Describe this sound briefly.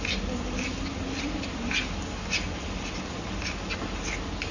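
A small utensil stirring thick brownie batter in a miniature steel bowl.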